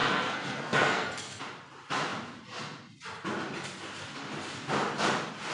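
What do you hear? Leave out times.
Electric arc welding with stick electrodes, laying short tack welds on a thin galvanized-iron sheet frame.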